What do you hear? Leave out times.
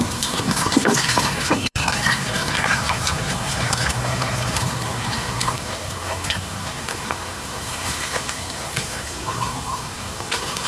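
Scattered sharp clicks and knocks from hands handling cooking utensils, pots and a knife.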